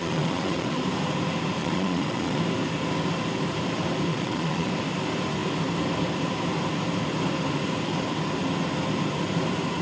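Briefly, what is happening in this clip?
Steady, even background hiss with a faint hum under it, unchanging throughout.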